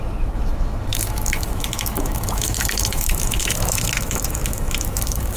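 Water dripping from the dust-suppression cannon's water line as the filter housing is worked on for maintenance, heard as irregular small drips and clicks that begin about half a second in.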